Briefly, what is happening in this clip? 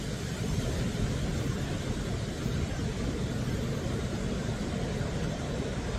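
Steady low rumble of ocean surf.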